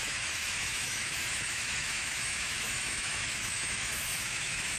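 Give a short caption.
A large roost of common starlings chattering together in the trees: thousands of birds merging into one dense, steady hiss-like din.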